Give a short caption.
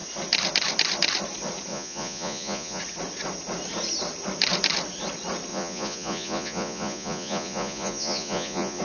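Rapid bursts of camera shutter clicks, four clusters in all, over a steady high insect drone. Under them runs a faint, even beat, which fits the distant exhaust of the C57 1 steam locomotive approaching.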